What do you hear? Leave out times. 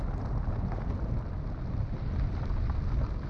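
Vehicle driving on a gravel road: tyres rumbling over the loose surface, with many small clicks of stones, and wind on an outside-mounted camera's microphone.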